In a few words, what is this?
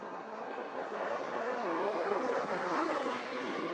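vehicle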